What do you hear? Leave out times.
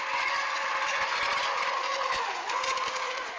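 FSR-E class electric RC racing boats running on the water.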